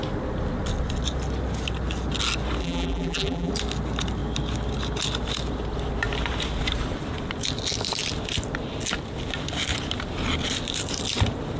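Knife blade shaving down a split stick of wood held upright on a chopping block: short crisp scrapes and clicks, sparse at first, then coming thick and fast from about seven and a half seconds in.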